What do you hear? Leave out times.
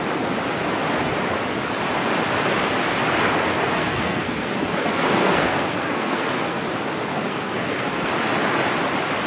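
Ocean waves washing onto a shore.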